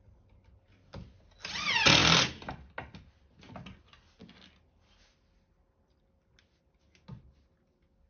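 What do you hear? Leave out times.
DeWalt cordless impact driver driving 1¼-inch round-head screws into wood with a rapid hammering rattle, in several bursts.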